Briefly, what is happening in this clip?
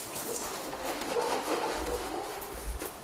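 Water spraying from a garden hose onto a silkscreen-printing screen, washing out the freshly exposed photo emulsion to develop the stencil.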